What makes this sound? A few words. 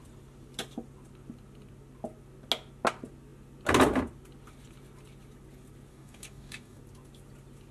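water tap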